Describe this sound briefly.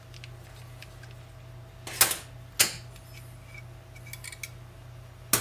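Metal parts of a cast-iron crank apple peeler clinking and clattering on a stainless steel counter as the peeler is taken apart and its pronged shaft is fitted into a drill chuck.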